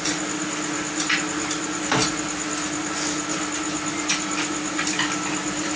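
Scattered light clicks of chopsticks and spoons against porcelain bowls and plates while eating, the loudest a little over one and a half seconds in, over a steady low hum in the room.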